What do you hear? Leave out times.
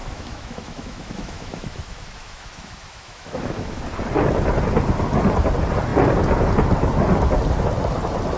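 Steady rain with several rolls of thunder.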